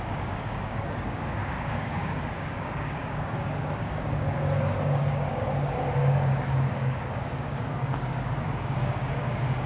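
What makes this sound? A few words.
UTV engine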